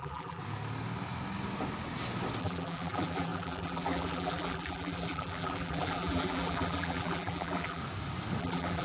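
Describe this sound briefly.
Dump truck engine running with its tipper bed raised while the load of fill rocks slides off the bed and clatters and thuds onto the pile.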